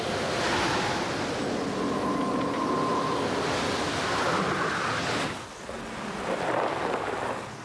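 A loud, steady rushing noise like surf or wind, dipping briefly about five and a half seconds in and then rising again.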